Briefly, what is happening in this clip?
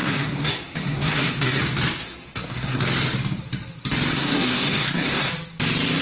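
Small single-cylinder gas engine on a drift trike running and revving, the throttle opened and let off several times, with short drops in between.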